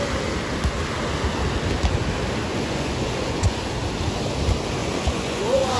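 Small waves breaking and washing up onto a sandy beach, a steady surf wash. A single short thump stands out about three and a half seconds in.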